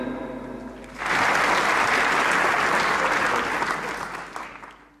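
Audience applauding at the end of a sung nasheed: the last note dies away, the clapping starts about a second in, holds steady, then fades out near the end.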